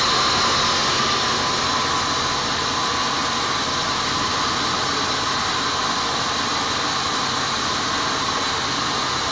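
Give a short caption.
Sawmill band saw cutting lengthwise through a teak log, a loud, steady whine with a high ring.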